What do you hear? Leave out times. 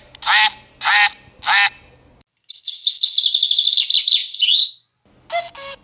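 Recorded songs and calls of several different bird species played one after another from the sound modules of plush toy birds: short bursts of trills, rapid repeated notes and whistles separated by brief pauses.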